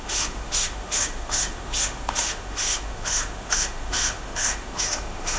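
A screw-on macro lens element being unscrewed by hand from a clip-on wide-angle lens on a compact camera: the threads give a rhythmic rasping, about four short scrapes a second, as it is turned.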